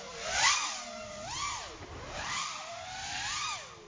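Brushless motors of an FPV quadcopter (NewBeeDrone Smoov 2306, 1750 kV) whining, the pitch rising and falling about once a second as the throttle is worked. Each high point comes with a rush of propeller air noise.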